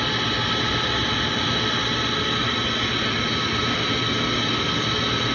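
Minute Key automated key-cutting kiosk running while it cuts a house key: a steady whir with a faint high whine that does not change.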